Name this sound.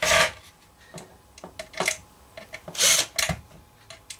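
drill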